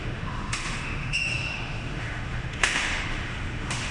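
Badminton rackets hitting a shuttlecock in a doubles rally: three sharp smacks, the loudest about three seconds in, in a reverberant hall. Short high squeaks of court shoes on the floor come in between.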